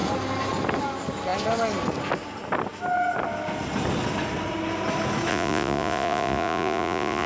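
Electric suburban local train running along the track, heard from on board: a steady rumble of wheels on rails with a steady whine over it.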